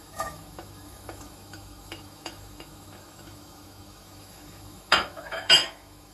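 Diced onion pushed off a ceramic plate into a frying pan with a silicone spatula: a series of light scrapes and taps, then two sharp clinks of crockery a little after five seconds and again at six.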